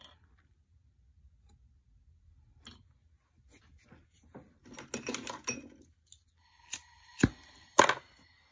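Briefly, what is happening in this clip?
Small metal clinks as tweezers and silver chain links are handled on the soldering block.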